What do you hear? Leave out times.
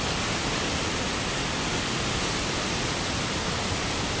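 Heavy flow of water pouring over the crest of a concrete sabo (erosion-control check) dam and crashing into the pool below: a loud, steady roar of falling water.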